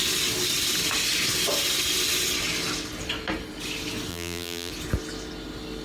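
Kitchen tap running into a stainless steel sink while hands are washed under the stream. A little past halfway the flow is turned down to a thin stream and the sound drops to a quieter trickle, with a few light knocks of hands and tap.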